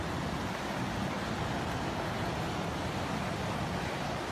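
Steady rushing of a muddy flood torrent, an even noise without breaks.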